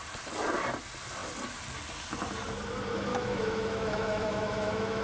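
Chopped onions sizzling as they fry in oil in a nonstick pan, stirred with a spatula. About halfway through, a steady hum with a few held tones comes in under the sizzle.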